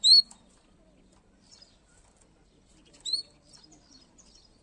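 Domestic canary giving two short, loud rising call notes about three seconds apart, with faint scattered chirps between.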